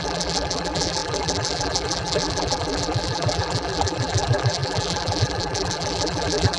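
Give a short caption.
Electric sewing machine stitching around the edges of a quilt block.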